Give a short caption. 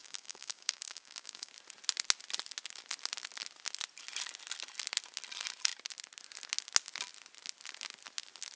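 Wood campfire crackling, with dense, irregular sharp snaps and pops from the burning sticks and logs.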